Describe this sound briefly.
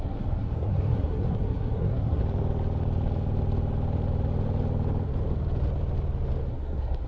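Harley-Davidson Street Glide's V-twin engine running at cruising speed, with wind noise through a cracked-open helmet face shield.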